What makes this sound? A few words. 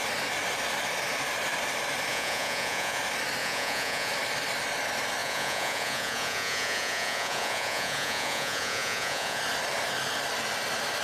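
hair dryer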